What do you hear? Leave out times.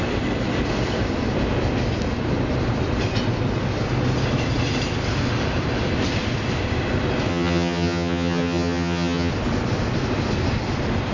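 Double-stack container well cars of a BNSF intermodal freight train rolling past close by: a steady, loud noise of steel wheels running on the rails.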